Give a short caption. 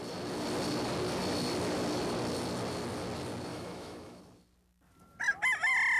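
A jet airliner rushing along the runway.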